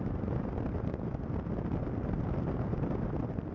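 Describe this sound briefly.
Wind buffeting the microphone of a camera mounted on the outside of a moving car, mixed with tyre and road noise; a steady, loud, low noise with no change.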